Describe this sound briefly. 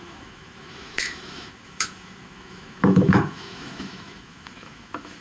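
Side cutters snipping through nylon fishing line.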